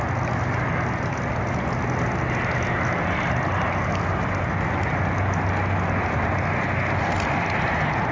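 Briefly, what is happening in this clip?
Steady outdoor background noise: a continuous even hiss with a faint low hum underneath and no distinct events.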